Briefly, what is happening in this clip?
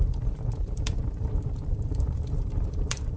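Campfire burning: a steady low rumble of flames with sparse, irregular crackles and pops from the burning wood.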